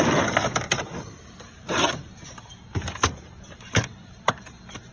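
A metal tool chest drawer sliding on its rails, then several sharp knocks and clunks as the tools and cases inside are handled.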